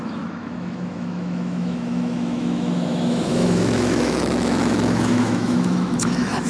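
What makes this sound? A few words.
vehicle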